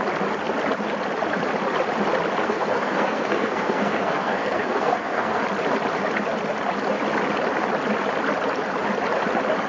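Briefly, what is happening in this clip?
A small, clear forest stream rushing and burbling over rocks and stones in shallow water, a steady splashing flow, close up.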